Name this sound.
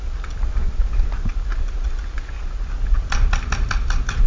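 paintball marker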